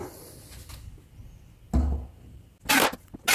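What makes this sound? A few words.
cordless drill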